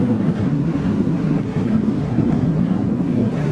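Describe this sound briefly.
Wind buffeting the microphone on a moving river passenger boat, over water washing past the hull and the boat's engine running steadily underneath.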